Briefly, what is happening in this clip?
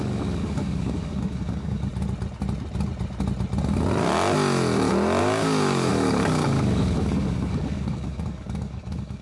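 A motorcycle engine running.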